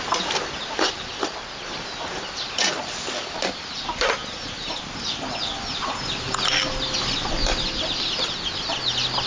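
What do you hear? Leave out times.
Chickens clucking and chirping.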